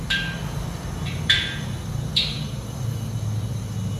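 A few light clinks of a ceramic bowl against a stainless steel tray while flour is sprinkled over crab pieces, some with a brief ring, over a steady low hum.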